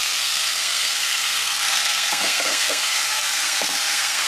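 Marinated chicken pieces in a yogurt-and-cream sauce sizzling steadily in a lightly oiled nonstick frying pan. A silicone spatula stirs them, giving a few brief scrapes about halfway through and again near the end.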